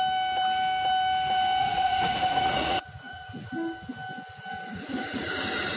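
Railway level-crossing warning bell ringing with a steady tone that pulses about twice a second. It is loud at first and drops sharply about two and a half seconds in. Near the end the rumble of an approaching KRL JR 205 electric commuter train rises as its first car reaches the crossing.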